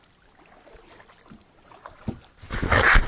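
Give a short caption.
Kayak paddle strokes, with faint splashing and water dripping off the blade.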